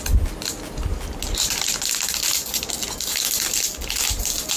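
Foil Pokémon booster pack wrappers crinkling and crackling as hands grip and work a pack open, with a dull bump just after the start.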